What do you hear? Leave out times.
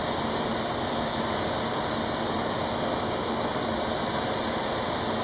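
Gravity-feed spray gun hissing steadily as compressed air atomises clear lacquer.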